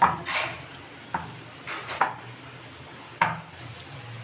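A glass mixing bowl knocking and clinking against the counter as dough is worked out of it: about six sharp knocks at uneven intervals.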